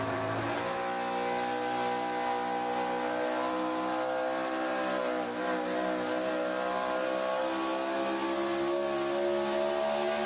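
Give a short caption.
Pickup truck engine at full throttle pulling a weight-transfer sled.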